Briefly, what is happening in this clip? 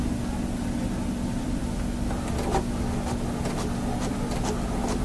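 Printer running with a steady hum while a printed page feeds out.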